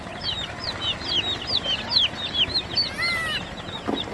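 A group of baby chicks peeping continuously: many short, high, falling peeps overlapping, several a second, with one lower, longer call about three seconds in.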